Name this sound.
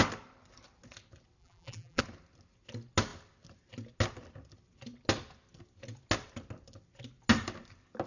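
water bottle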